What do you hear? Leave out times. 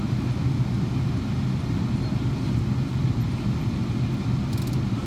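Steady low drone of a Boeing 777-200 in flight, its engines and rushing airflow heard inside the passenger cabin.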